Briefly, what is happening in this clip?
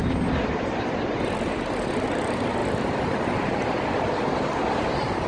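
City street traffic.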